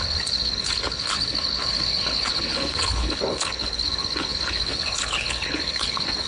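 An insect's steady, high, slightly pulsing trill, with sharp wet clicks of chewing and lip smacks over it; the loudest click comes about three seconds in.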